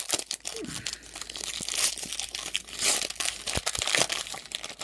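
Foil Pokémon booster pack wrapper crinkling and tearing as a pack is ripped open, a continuous crackle of many small crinkles.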